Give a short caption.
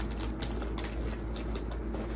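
Close-up eating sounds of a person eating pistachio gelato: wet mouth clicks and lip smacks.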